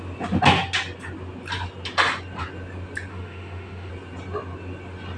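Dishes and cutlery clinking and clattering at a meal table, a cluster of sharp knocks in the first two and a half seconds, then a few fainter ones.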